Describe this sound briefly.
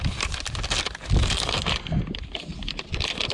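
A plastic bag of soft-plastic fishing worms crinkling and rustling as it is handled, in quick irregular crackles.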